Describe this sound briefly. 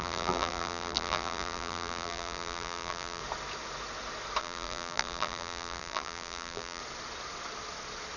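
A 4x4's engine running as it drives along a rough dirt track, heard from a dashcam inside the cab, with a steady noisy hum and occasional short knocks and clicks.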